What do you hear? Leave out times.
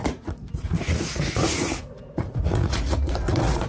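Scissors slitting the packing tape on a cardboard shipping box: a run of quick snips and clicks.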